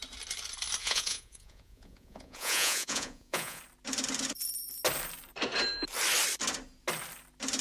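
A run of short metallic clinks and rattles, like coins dropping and jingling, about ten in all at uneven intervals, a few carrying a brief ringing tone.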